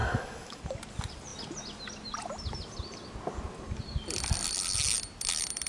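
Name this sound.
fishing reel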